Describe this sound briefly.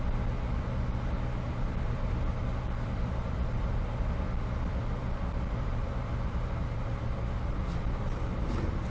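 1965 Chevrolet Corvair's rear-mounted, air-cooled flat-six engine running on the move, heard from a microphone at the back of the car, with tyre and road noise.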